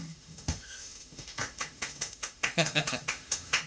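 The last strummed chord of an Ovation-style acoustic guitar dies away in the first half second. Then comes a quick, uneven run of short, breathy bursts and sharp clicks: a man laughing, with handling noise.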